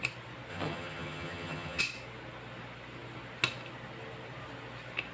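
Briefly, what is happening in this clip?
A wooden rolling pin and plastic chopping board clacking while pie-crust dough is rolled out, about seven sharp knocks at uneven spacing.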